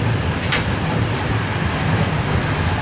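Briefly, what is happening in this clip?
Tram running along street track, heard from inside the driver's cab: a steady low rumble of the motors and wheels on the rails.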